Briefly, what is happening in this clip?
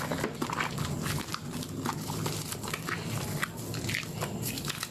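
Hands squeezing and kneading thick soap lather in a stainless steel bowl.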